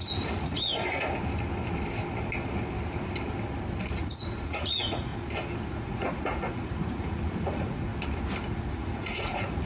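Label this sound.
bird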